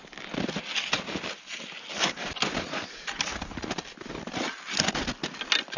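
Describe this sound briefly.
Irregular crunching and rustling of snow and ski gear, with scattered sharp clicks, as cross-country skis are handled and put on.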